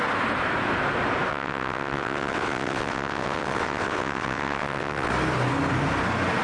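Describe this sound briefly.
Konstal 105N-type tram running toward and past on its track.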